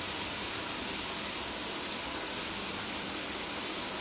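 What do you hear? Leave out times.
A steady, even hiss that does not change throughout.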